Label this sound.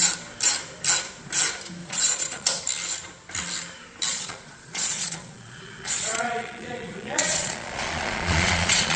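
ratchet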